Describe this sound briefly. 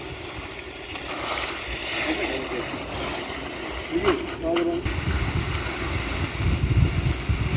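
Wet concrete being spread and smoothed by hand with a long-handled float and a hoe, giving scraping and sloshing with scattered knocks. Indistinct voices and wind on the microphone are mixed in.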